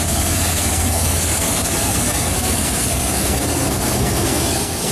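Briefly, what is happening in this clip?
Belt-driven threshing machine running: a steady low hum under a loud rushing noise.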